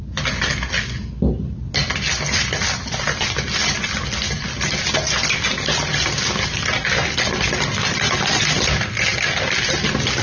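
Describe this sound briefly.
A wire balloon whisk beating a runny egg, sugar and oil mixture in a mixing bowl.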